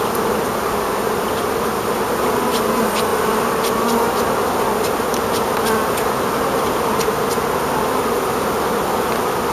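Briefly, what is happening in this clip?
Carniolan honeybees buzzing steadily around an open hive.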